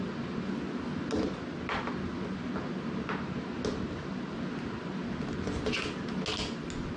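Light taps and clicks of cut fabric, tailor's chalk and a wooden ruler being handled on a wooden tabletop, about half a dozen in all, the loudest two a little over five and a half seconds in, over a steady low hum.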